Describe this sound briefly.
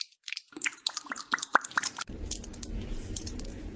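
Food-preparation sounds.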